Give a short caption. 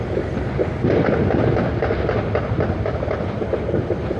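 Fireworks and firecrackers going off all around at New Year: a continuous crackle of many pops and bangs near and far.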